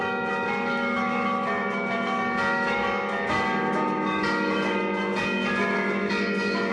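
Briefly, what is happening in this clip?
Five church bells, a 1951 Achille Mazzola set tuned in E-flat (slightly flat), rung together at close range in a continuous peal with many overlapping strokes. The sound begins abruptly.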